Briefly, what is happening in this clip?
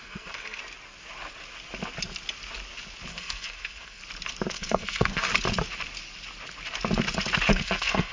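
Mountain bike clattering down a rough dirt trail.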